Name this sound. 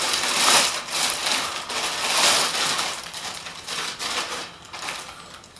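packaging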